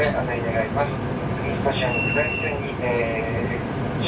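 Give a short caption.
Cab of a stopped HU300 light-rail tram.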